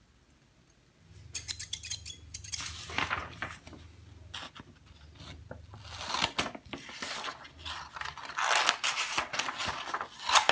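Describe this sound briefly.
Rusty, roughly 80-year-old scissors cutting through paper: a long run of irregular snips and crisp paper rasps with short pauses, starting a moment in. The old blades are still sharp and cut cleanly.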